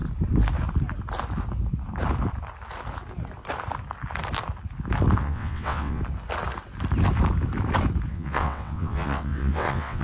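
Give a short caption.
Footsteps crunching on a gravel road shoulder: a run of irregular steps over a low rumble.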